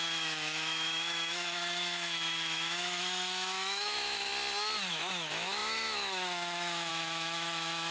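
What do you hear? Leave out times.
Two-stroke chainsaw with a freshly hand-sharpened chain cutting through a hard, long-seasoned oak log at high revs. The engine note dips and recovers several times as the chain bites.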